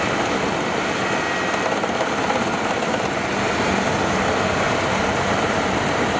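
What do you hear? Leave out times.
Kubota DC-105X rice combine harvester running steadily as it cuts, its V3800 diesel engine working under load.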